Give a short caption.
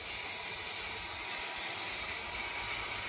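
Small cordless handheld vacuum motor running with a steady high whine.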